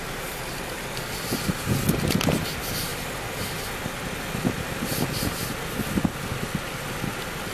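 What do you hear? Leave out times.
Steady in-cabin noise of a car rolling slowly down a steep brick-paved street.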